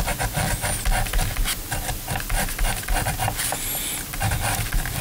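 Pen writing on paper: a faint, quick run of short scratching strokes as a word is written out by hand.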